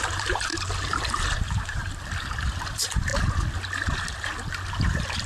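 A handheld can opener being worked around the lid of a surströmming tin, giving a few sharp metal clicks as it cuts. Behind it is a steady rushing background.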